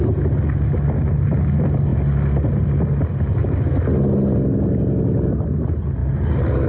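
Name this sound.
truck engine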